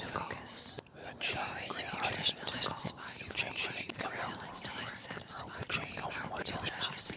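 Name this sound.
whispering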